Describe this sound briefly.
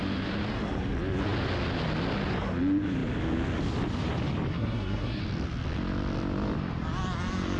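Motocross bike engine revving hard and easing off again and again, its pitch rising and falling as the rider works the throttle through the gears, over a constant rushing noise.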